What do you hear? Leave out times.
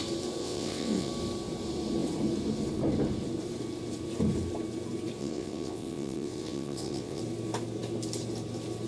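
Interior sound of a Keihan 8000-series electric train: a steady hum of the running gear, with a few short knocks.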